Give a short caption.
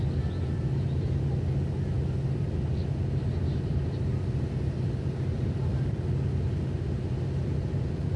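KiHa 183 series diesel multiple unit idling while stopped, a steady low diesel hum that holds at one pitch throughout.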